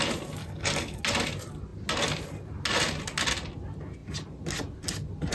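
Cat raking loose litter in a litter box with her front paws: about fifteen short, scratchy strokes of litter granules, irregular and coming faster in the second half.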